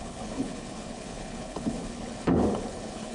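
A single sharp knock on the desk about two-thirds of the way in, dying away quickly, against a faint steady hiss.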